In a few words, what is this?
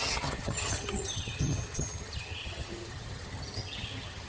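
birds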